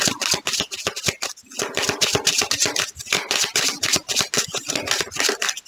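A deck of tarot cards shuffled by hand: a quick, uneven run of soft card clicks and riffles, with a brief pause about one and a half seconds in.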